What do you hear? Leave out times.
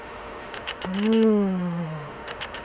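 A woman's drawn-out hummed 'mmm' sounds of pleasure at the scent of a gardenia. There are three hums: the first falls in pitch.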